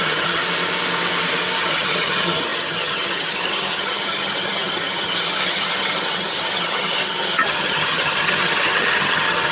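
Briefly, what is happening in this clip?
Band saw running, its blade cutting through a small wooden block: a steady motor hum under a hiss of sawing.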